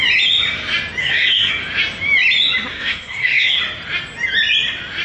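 Blue-and-gold macaw squawking, a rapid string of short calls about two a second, each sliding in pitch.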